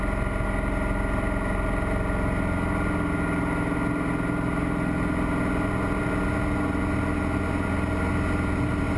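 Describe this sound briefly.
Scottish Aviation Bulldog's four-cylinder Lycoming piston engine and propeller droning steadily, heard inside the cockpit.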